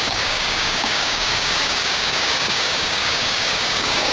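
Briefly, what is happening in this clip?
A steady, even hiss.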